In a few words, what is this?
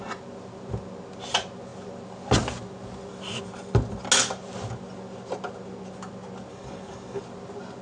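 projector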